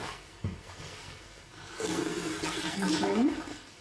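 Bathroom washbasin mixer tap turned on, running water for about a second and a half, with a pitched whine in it that rises just before it stops.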